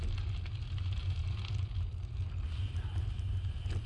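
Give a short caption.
Steady rumble of air rushing over the microphone while riding a bicycle, with a fainter higher hiss and no change in level.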